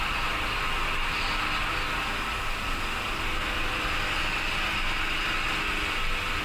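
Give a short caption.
Soft, scratchy rustling of a paintbrush dabbing acrylic paint onto paper, over a steady hiss.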